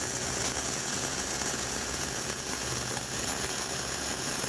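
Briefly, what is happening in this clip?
Flux-core wire-feed welding arc running steadily on a steel pipe joint with 0.045-inch flux-cored wire: a steady hiss with scattered sharp pops. This is the first cap pass on a 6G pipe weld.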